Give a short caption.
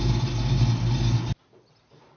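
A 1968 Ford Falcon's 351 Windsor V8 idling with a steady low rumble.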